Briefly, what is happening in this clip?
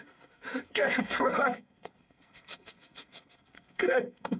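A man sobbing: two loud bursts of crying with short, sharp sniffs and gasps between them.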